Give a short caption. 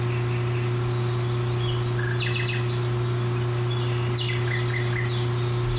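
Birds chirping and calling on and off over a steady low hum.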